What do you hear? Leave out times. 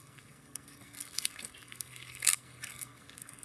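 Cleaver striking paddlefish pieces and a wooden cutting board.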